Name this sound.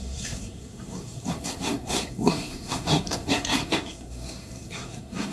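kitchen knife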